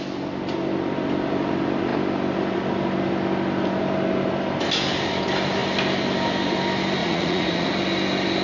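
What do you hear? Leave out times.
A steady machine hum with several sharp metallic knocks and clanks.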